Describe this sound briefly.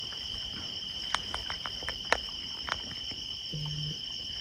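Night insects chirring in a steady chorus at two high pitches, with a few faint clicks.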